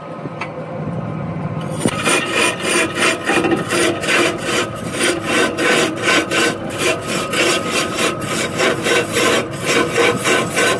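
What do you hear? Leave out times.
A steel turning tool scraping and cutting into a large log spinning on a wood lathe, peeling off long shavings.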